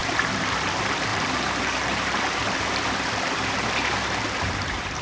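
Small woodland brook running over mossy rocks: a steady rushing, babbling water sound that starts to fade just before the end.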